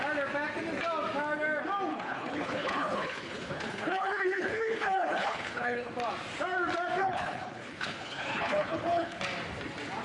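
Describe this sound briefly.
Several voices calling and shouting over one another, with occasional sharp clacks of hockey sticks and puck on the ice.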